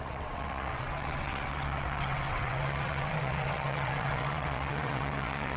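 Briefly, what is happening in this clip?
A motor vehicle going past: a steady low engine hum with tyre noise that grows louder.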